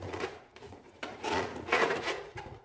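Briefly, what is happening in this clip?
Inflated latex heart balloons rubbing and squeaking against the fingers while one balloon's neck is tied in a knot: a string of uneven rubbing scrapes.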